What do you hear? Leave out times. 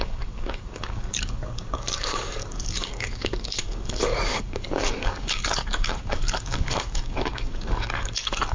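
Chewing and biting into braised chicken feet: many short, crunchy clicks and wet mouth sounds from skin and cartilage, without pause.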